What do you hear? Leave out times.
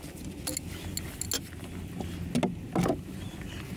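Metal hand tools clicking and clinking on the digger's sump drain plug as a socket bar is worked to undo it.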